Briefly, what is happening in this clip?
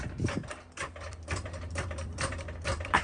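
Hydraulic floor jack being pumped with its long handle to lift the front of a car.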